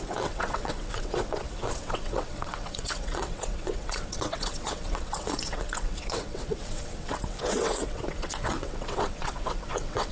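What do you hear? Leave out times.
Close-miked chewing of chewy, gelatinous spicy braised beef trotter.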